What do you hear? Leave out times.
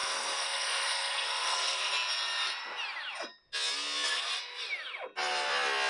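Circular saw ripping lengthwise through an OSB spline, trimming it down so the panels seat.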